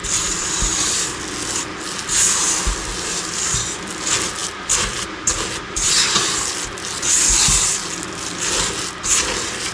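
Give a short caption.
Silicone spatula stirring and scraping thick oatmeal cookie dough around a stainless steel mixing bowl, in many short, irregular strokes.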